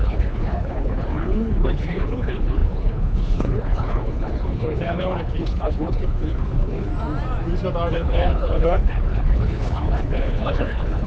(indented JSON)
{
  "title": "Sao Paulo, Praca da Liberdade near subway entrance",
  "latitude": "-23.56",
  "longitude": "-46.64",
  "altitude": "775",
  "timezone": "Europe/Berlin"
}